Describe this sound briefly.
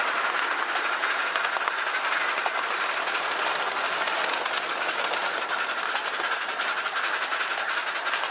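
Ride-on miniature railway train in motion: a steady running noise of its small steel wheels rolling on the rails.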